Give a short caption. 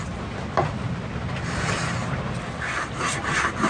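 Small apron plane (Axminster Rider 102) taking shavings off a block of pine.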